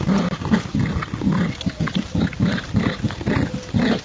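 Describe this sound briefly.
Dog growling in play while tugging on a toy in a tug-of-war: a low growl broken into quick, irregular pulses.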